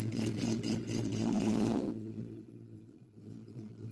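Cammed GMC Sierra single-cab pickup's engine and exhaust running loud with an even pulse and rising briefly, then dropping off sharply about two seconds in as the truck drives away.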